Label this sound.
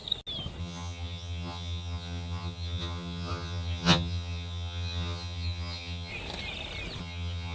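bird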